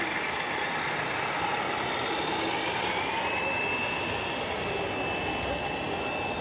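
Radio-controlled model truck running: steady engine noise, with a thin whine that rises a little about two and a half seconds in and then holds.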